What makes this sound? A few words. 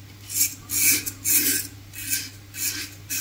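safety razor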